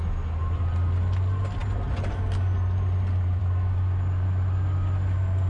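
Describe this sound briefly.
Caterpillar D10T bulldozer's C27 V12 diesel engine running steadily under load, heard from inside the cab. Scattered short knocks and clanks from the tracks and blade working through dirt and rock come over the engine.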